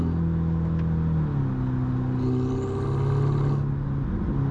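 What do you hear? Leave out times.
Ferrari SF90's twin-turbo V8 with a Novitec sport exhaust, heard from inside the cabin while cruising at speed. The engine note holds steady and steps to a new pitch several times as the gearbox shifts.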